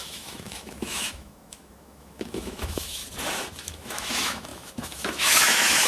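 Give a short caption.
A cardboard box being handled, slid and turned over on a cutting mat.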